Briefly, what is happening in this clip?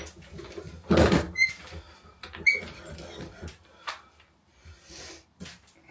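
Hand brace and bit boring through a block of beech: a rasping cut in the wood, broken by several sharp knocks as the block is handled on the bench.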